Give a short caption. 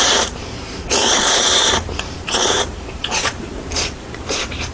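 Ramen noodles from budae-jjigae being slurped in two loud, hissing slurps.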